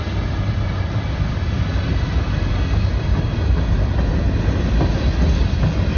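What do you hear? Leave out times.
Freight train passing close by.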